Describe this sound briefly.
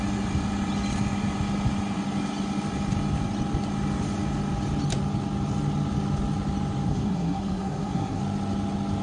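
Carrier 38QCA065 air conditioner outdoor unit running with a steady hum, with a few sharp clicks.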